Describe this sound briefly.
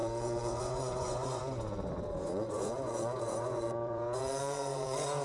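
Small dirt bike engine running under way with two riders aboard, its pitch rising and falling with the throttle.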